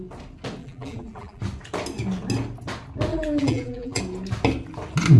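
Two people slurping and chewing instant noodles, with chopsticks clicking against a metal tray and a plastic bowl. Short vocal sounds from the mouth come in between, the loudest near the end.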